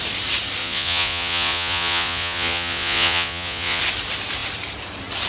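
Aluminium foil crinkling and rustling in irregular crackles as it is wrapped around a piece of roast meat.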